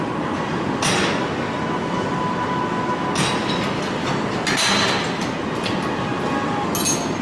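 Metal clanks of gym machine weight stacks, about four sharp knocks a couple of seconds apart, the loudest about four and a half seconds in, over a steady background hum.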